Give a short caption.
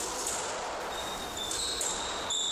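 Squash rally: the ball smacking repeatedly off rackets, walls and floor, with several short squeaks of court shoes on the wooden floor.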